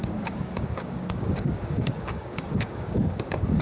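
A soccer ball being juggled, with a run of dull thuds as it bounces off the feet and thighs, the touches coming thicker in the second half.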